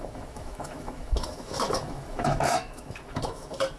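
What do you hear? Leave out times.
Pieces of pork being washed by hand in water in a stainless steel bowl: scattered knocks and clinks of the meat and fingers against the metal bowl.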